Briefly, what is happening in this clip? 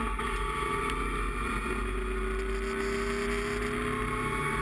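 Datsun 260Z's race-prepared 2.6-litre inline-six heard from inside the cockpit at full throttle on track.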